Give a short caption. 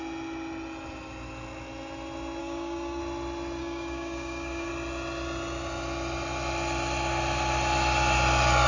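Radio-controlled scale model Huey helicopter flying, with a steady whine of motor and rotors.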